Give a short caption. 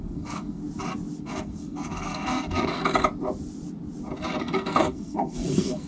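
Scissors cutting fabric: a run of short snips.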